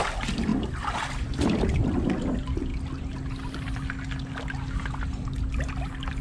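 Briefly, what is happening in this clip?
Shallow creek water trickling and splashing over rocks.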